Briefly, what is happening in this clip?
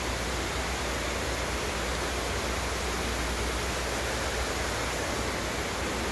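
Steady, even rushing of a river running below the trail.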